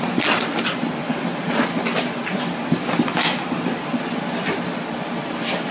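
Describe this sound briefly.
A Canaan dog moving about on carpet: a few short scuffling noises.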